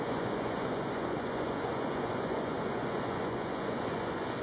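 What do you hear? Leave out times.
Steady rush of whitewater from the Eisbach river's standing wave, churning where the river pours over the step.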